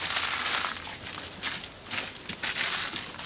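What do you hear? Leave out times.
Footsteps crunching on dry leaves and fallen palm fronds as people walk down outdoor steps, an irregular run of short crunches.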